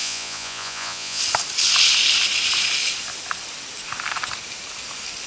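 Skis sliding and scraping over packed snow, with a hiss that swells for about a second, roughly two seconds in, as the edges bite in a turn. Scattered light clicks run through it.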